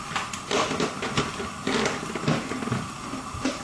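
A handful of light, irregular knocks and clicks from kitchen things being handled and set down, over a faint steady hum.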